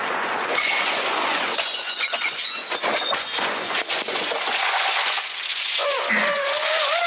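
Film soundtrack of a gunfight: a pistol shot fired through a cereal box among crashing and shattering noise, with a voice crying out near the end.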